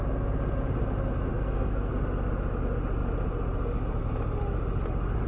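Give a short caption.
Honda Rebel 1100's parallel-twin motorcycle engine running steadily at a low, even pace.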